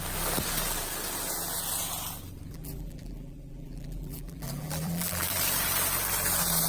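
A car tyre rolls over a plastic bag of popcorn, crushing it with a crackling, rustling crunch. Then, about four and a half seconds in, it rolls over a row of stacked crackers, which crunch and snap. A car engine runs low and steady underneath.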